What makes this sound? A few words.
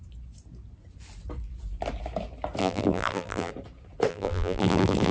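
plastic container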